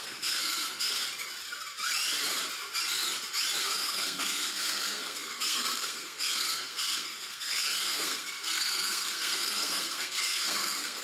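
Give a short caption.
Small electric motor and gears of a front-wheel-drive Kyosho Mini-Z RC car whining as it laps a tight track. The pitch rises and falls over and over with the throttle through the corners.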